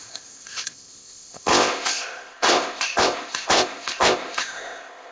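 Five rapid semi-automatic shots from an AR-15 with an 18-inch .223 Wylde Radical Firearms upper, spaced about half a second to a second apart, the first the loudest. The rifle cycles every round with an APF nickel boride bolt carrier group fitted.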